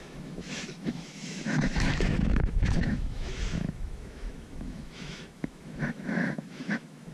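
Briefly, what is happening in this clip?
A hiker breathing hard in irregular puffs, mixed with the crunching of steps through snow.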